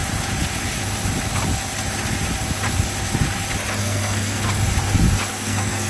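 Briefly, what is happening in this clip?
Pressure washer running, its jet hissing steadily on stone patio slabs over a steady machine hum.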